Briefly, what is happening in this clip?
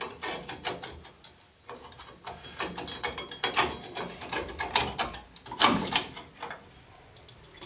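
Steel rear drum brake shoes, strut bar and springs of a 2002 Dodge Dakota clicking, clinking and scraping against the backing plate as they are fitted by hand, in irregular short clicks.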